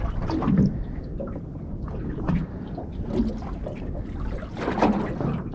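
Sea water lapping and slapping irregularly against the hull of a small drifting boat, over a steady low rush of open water.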